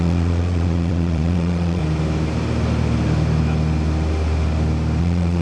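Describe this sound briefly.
Small aircraft's engine and propeller droning steadily, heard from inside the cabin.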